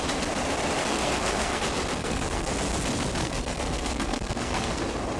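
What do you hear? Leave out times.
Loud, steady sound of a freight train's cars rolling past close by: covered hoppers and tank cars rumbling along, their wheels clicking and clattering over the rail joints.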